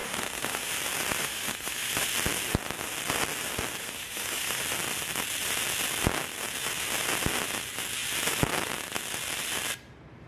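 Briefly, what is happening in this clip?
Flux-core wire welding arc from a Harbor Freight Titanium Easy Flux 125 welder, laying a bead in small circular weaves.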